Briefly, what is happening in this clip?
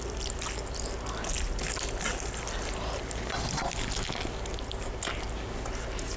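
Close-miked chewing and wet mouth sounds of a person eating rice and curry by hand, with fingers squishing rice against a steel plate.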